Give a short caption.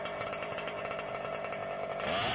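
Small two-stroke engine of a China-made Goped-style stand-up scooter running through an aftermarket non-DD expansion-chamber pipe. It runs steadily.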